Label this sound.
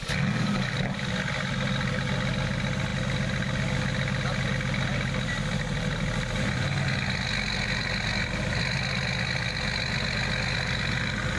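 car engine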